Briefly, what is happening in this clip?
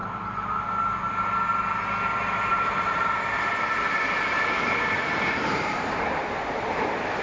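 Chiltern Railways diesel multiple units passing through a station. First a Class 168 runs through with a steady low engine drone.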